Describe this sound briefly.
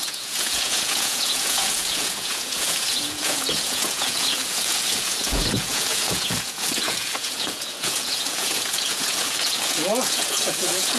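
Dry peeled tree-bark strips rustling and crackling as armfuls are piled by hand onto a cart.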